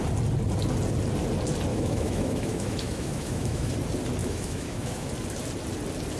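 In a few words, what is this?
thunderstorm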